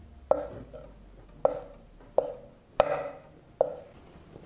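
Chef's knife slicing hard-boiled eggs, the blade knocking down onto a wooden cutting board: five sharp knocks at uneven intervals, the fourth the loudest.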